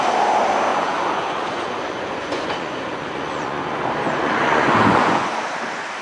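Freight cars rolling away on the rails: a steady noise of steel wheels on track with some clatter. It swells twice, then fades near the end as the rear of the train recedes.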